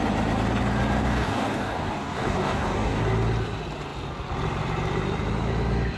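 Diesel engine of a semi-truck tractor, without a trailer, pulling away and driving off. The engine note drops and picks up again a few times as it moves off and gets farther away.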